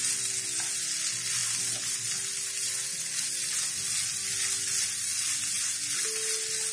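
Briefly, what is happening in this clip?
Vegetable mixture with crumbled paneer sizzling in a non-stick frying pan on a medium flame while a spatula stirs and scrapes it, with a few soft knocks of the spatula against the pan. The filling is being dry-roasted to drive off its moisture.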